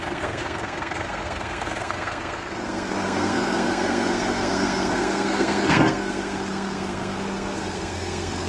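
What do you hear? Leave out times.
Diesel engines of a JCB 3DX backhoe loader and a Mahindra tractor running.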